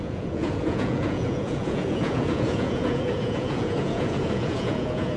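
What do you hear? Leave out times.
NYC Subway R188 train pulling into an elevated station, a steady rumble with its wheels clattering over rail joints.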